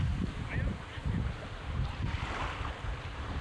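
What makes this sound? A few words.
ocean waves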